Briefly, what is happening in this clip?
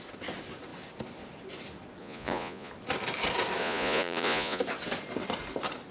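Pocket knife cutting through the packing tape on a cardboard box, with knocks and clicks of the blade and hands against the cardboard.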